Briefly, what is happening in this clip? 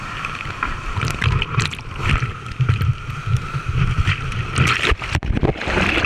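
Whitewater rapids rushing around a kayak, with paddle strokes and water splashing over the camera close to the paddler.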